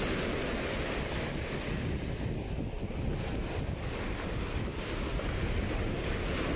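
Sea waves breaking and foamy surf washing up over the sand, with heavy wind buffeting the microphone in a steady rumble.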